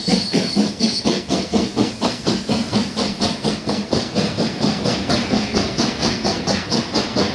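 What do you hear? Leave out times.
LMS Black 5 two-cylinder 4-6-0 steam locomotive No 44871 working under steam.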